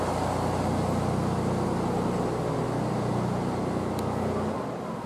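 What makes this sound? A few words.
engine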